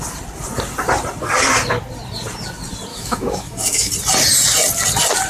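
Climbing perch coated in wood ash being scraped against a curved iron floor blade to strip its scales and slime. A faint scrape comes early, then a run of quick rasping strokes from a little past halfway.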